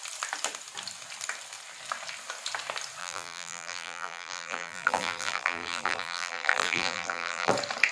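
Egg-and-breadcrumb-coated chicken drumsticks deep-frying in hot oil in a wok: a steady sizzle full of sharp crackling pops, which grow louder and thicker in the second half.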